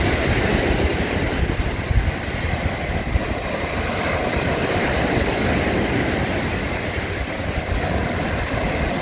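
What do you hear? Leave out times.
Sea waves breaking and washing up the shore.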